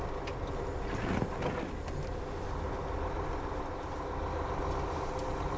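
Semi truck's diesel engine running steadily as the truck rolls slowly, heard from inside the cab as a low drone.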